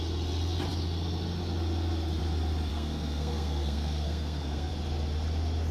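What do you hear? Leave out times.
Diesel engine of a Hino concrete mixer truck labouring up a steep hairpin bend, a loud steady deep drone.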